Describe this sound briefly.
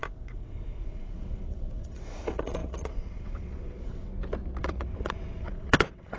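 Fishing tackle being rummaged through: a clear plastic tackle box of lures opened and handled, with irregular clicks, clinks and knocks of hard plastic and metal.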